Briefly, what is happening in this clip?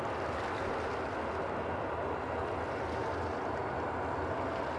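Steady rushing machinery noise of a passing Murasame-class destroyer heard across the water, even and unbroken, with a low hum underneath.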